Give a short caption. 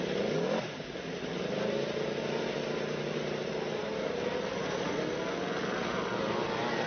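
Racing motorcycle engines revving, their pitch sweeping up and down in several overlapping runs.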